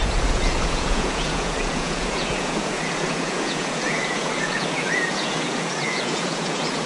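River water rushing steadily, with a few faint, short bird chirps scattered through it.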